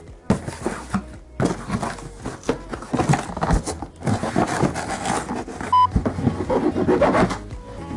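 Cardboard shipping box being handled and opened: rustling, scraping and knocking of cardboard close to the microphone, with one short high beep about six seconds in.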